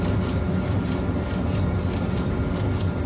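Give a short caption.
Automatic pre-coating film laminating machine running steadily: a continuous mechanical hum from its rollers and drive, with a fast, even ticking over it.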